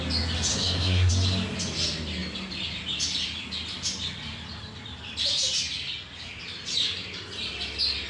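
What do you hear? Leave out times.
Birds chirping and squawking in quick, short, high calls, repeated in clusters throughout.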